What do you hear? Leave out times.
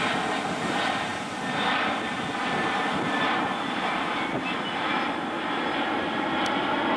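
Four-engined Boeing 747 jet climbing out overhead, its engines running with a steady loud rush and a high whine that slowly falls in pitch as the plane passes and draws away.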